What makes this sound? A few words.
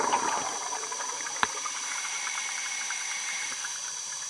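diver bubbles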